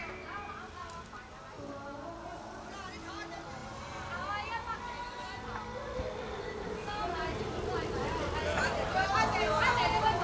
Yancheng, Kaohsiung - Taiwanese (folk) opera